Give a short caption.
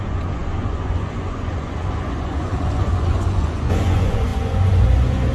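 Small hatchback's engine running in a parking garage.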